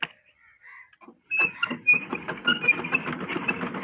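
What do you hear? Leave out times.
Petter diesel engine being hand-cranked for a cold start: a couple of clicks from the crank handle.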